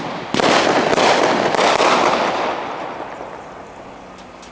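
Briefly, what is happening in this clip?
A multi-shot consumer aerial firework cake firing.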